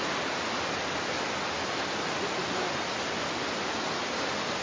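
River water rushing over boulders in white-water rapids, a steady noise without a break.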